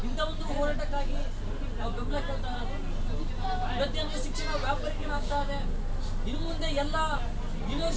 Hospet, Bus station, Waiting in The Bus
India, Karnataka, Bus, Bus station